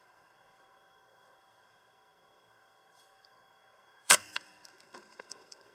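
A single air rifle shot about four seconds in: one sharp crack with a brief metallic ring. It is followed by a couple of lighter knocks, over a faint steady hum.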